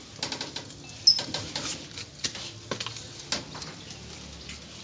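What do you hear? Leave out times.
Cattle eating straw at a concrete feed trough.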